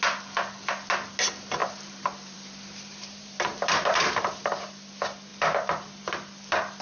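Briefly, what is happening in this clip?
Wooden spatula mashing boiled potatoes in a nonstick pot: repeated knocks and scrapes against the pot.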